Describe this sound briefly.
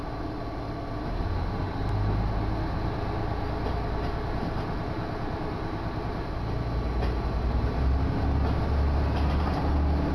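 Diesel railcar running, heard from inside the carriage.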